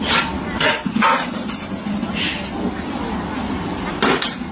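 A plastic water bottle knocking and clattering on a hard shelf. There are two sharp knocks about a second in and two more just after four seconds.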